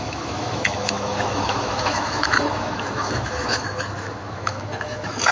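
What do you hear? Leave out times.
Small red plastic Happy Meal dragon toy being handled and folded: several sharp plastic clicks and snaps as its parts are moved.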